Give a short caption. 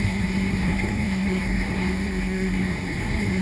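Motorboat running steadily at speed: a constant engine hum over the rushing hiss of the churning wake water.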